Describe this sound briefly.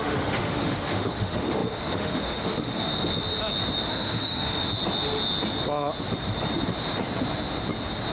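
ScotRail Class 380 Desiro electric multiple unit running along the track, its wheels giving a steady high-pitched squeal over clicking and clatter from the rails.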